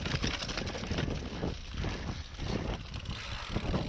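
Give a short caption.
Cyclocross bike ridden over a dirt trail strewn with fallen leaves: steady tyre noise with frequent short knocks and rattles from the bike over bumps, and wind rushing over the action camera's microphone.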